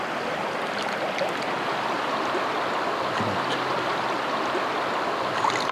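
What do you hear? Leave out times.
Shallow stream water flowing steadily, with a few short sharp splashes and clicks as a hand net and plastic tray are worked in the water.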